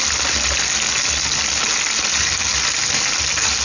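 Flour-dredged chicken pieces sizzling steadily as they fry in hot oil in a pan.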